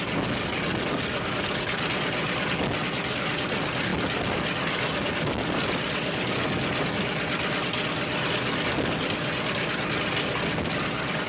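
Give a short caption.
Left engine of an Ilyushin Il-14T, a Shvetsov ASh-82T 14-cylinder twin-row radial, running steadily on the ground.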